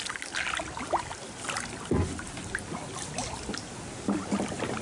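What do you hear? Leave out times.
Kayak paddle strokes: the blades dip and splash in the water at irregular intervals, with water dripping off them. Two sharp knocks stand out.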